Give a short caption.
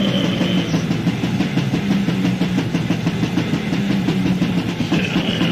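Raw, lo-fi death/black metal demo recording: fast, pounding drums under heavily distorted guitars.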